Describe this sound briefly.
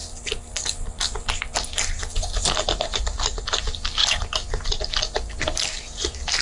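Close-miked eating of a soft layered cake sandwich with a dark filling: bites, chewing and wet mouth sounds with many small crunchy clicks.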